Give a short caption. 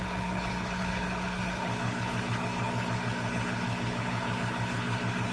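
Hot air rework station blowing over a RAM module on a board preheater, desoldering its memory chips: a steady blower hiss with an electrical hum and a steady whine.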